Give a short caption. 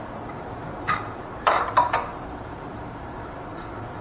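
Hand skip trowel sweeping thinned all-purpose joint compound across a drywall patch to build a skip trowel texture.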